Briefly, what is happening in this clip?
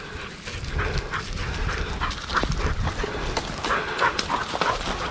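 Footsteps crunching through dry grass and brush, with a hunting dog's panting close by.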